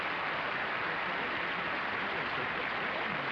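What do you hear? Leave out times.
Studio audience applauding steadily, with faint voices underneath.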